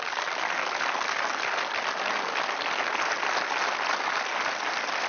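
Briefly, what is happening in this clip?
Audience applause: a few first claps.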